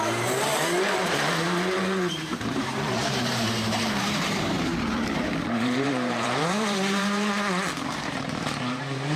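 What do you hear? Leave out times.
Rally cars, among them a Hyundai i20 N Rally2, being driven hard through a tight tarmac corner: engines revving up and down with gear changes and sharp rises in pitch as they power out, tyres skidding.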